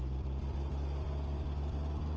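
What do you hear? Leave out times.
Mobility Dipper 4x4 loader's engine running as the machine moves, close to the machine.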